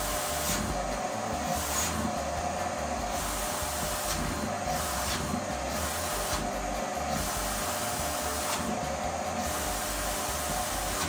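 Canister vacuum cleaner running steadily, a rush of air with a constant whine, its nozzle held against clothing; the hiss of the suction changes in tone every second or two as the nozzle is moved about.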